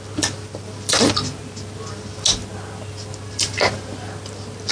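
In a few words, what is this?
clicks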